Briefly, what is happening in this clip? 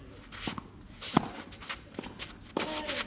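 A tennis player's quick footsteps and shoe scuffs on a sand-covered artificial-grass court.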